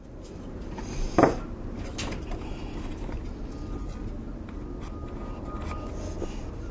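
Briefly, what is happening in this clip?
Scattered clicks, knocks and rubbing of hand work on timber boat planking and framing.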